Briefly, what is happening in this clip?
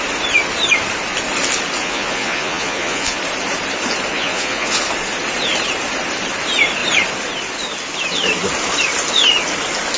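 Birds chirping.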